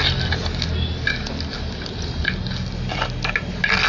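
Onions and spices with chili powder and curry powder frying in oil in a pan while being stirred with a spoon: a steady sizzle, with a handful of short scrapes and clicks of the spoon against the pan.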